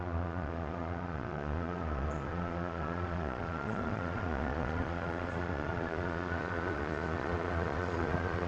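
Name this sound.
subway train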